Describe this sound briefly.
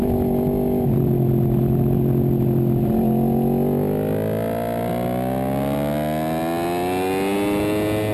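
Sport bike's inline-four engine at track speed.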